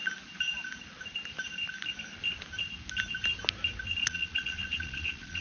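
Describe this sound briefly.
A hunting dog's bell ringing in short, irregular jingles as the dog moves through the brush.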